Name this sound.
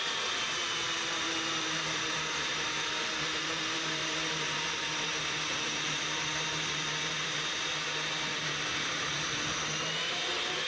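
chain mortiser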